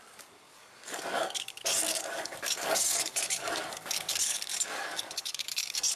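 Rope being worked loose and pulled off the crated motorcycle: loud, scratchy rasping in irregular pulls, starting about half a second in.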